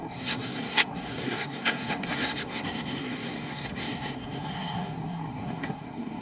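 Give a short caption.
Wood lathe running, its motor giving a low steady hum, while a turning tool scrapes and cuts the spinning workpiece. A few scrapes and knocks follow.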